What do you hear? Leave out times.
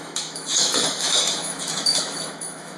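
Claws of two playing dogs, a husky among them, clicking and scrabbling on a hardwood floor in irregular bursts, with a few sharper knocks.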